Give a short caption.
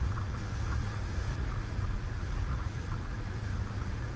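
Dive boat running at speed.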